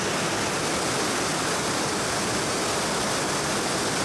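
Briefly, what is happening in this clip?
River water rushing over a waterfall and through white-water rapids, a steady, dense noise of falling and churning water. Its tone shifts suddenly a few times, as the mix of falls and rapids changes.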